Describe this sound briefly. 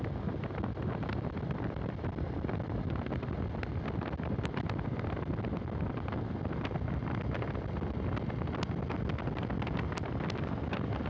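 Steady wind rush buffeting the microphone of a motorcycle riding at road speed.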